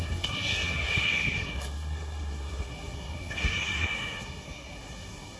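Tabby cat meowing twice: a long meow of about a second, then a shorter one about three seconds later. A low rumble runs underneath and fades after the second meow.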